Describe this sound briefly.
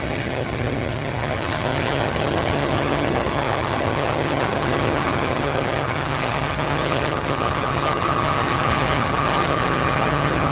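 Long freight train rolling past, steel wheels running and clacking on the rails.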